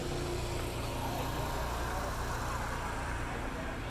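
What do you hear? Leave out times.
Outdoor market ambience: a steady low rumble and hum with distant, indistinct voices.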